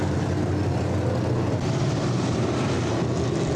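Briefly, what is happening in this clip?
Dirt late model race cars' engines running, several at once, making a steady, layered engine drone.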